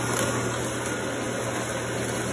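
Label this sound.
litter box motor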